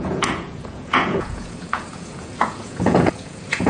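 Kitchen utensils knocking and clattering: about six sharp, irregular strikes less than a second apart, over a steady low hiss.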